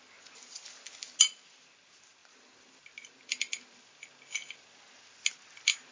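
Sharp metallic clinks and clicks of the restored pincers' steel halves and pivot bolt and nut knocking together as they are handled and assembled. One loud ringing clink comes about one and a half seconds in, then a series of smaller clicks.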